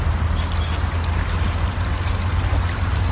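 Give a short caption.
River water flowing steadily, with a constant low rumble underneath and a few faint clicks.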